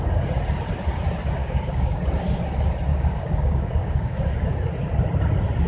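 Mother cat purring steadily while nursing her kittens, a continuous low rumble.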